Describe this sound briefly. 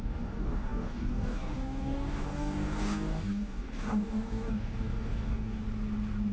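BMW 328i E36's straight-six, breathing through a stainless exhaust and 6-into-2 header, heard from inside the cabin while driving: the engine note climbs under acceleration and drops back at the shifts of the manual gearbox.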